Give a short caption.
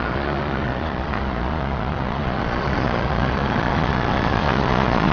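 Heavy diesel lorries and a car passing close by at a road junction, engines running over tyre and traffic noise.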